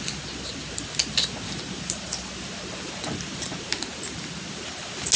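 Wire cutters snipping a plastic HDPE bottle cap into pieces: a few faint, sparse clicks, with one louder snip near the end.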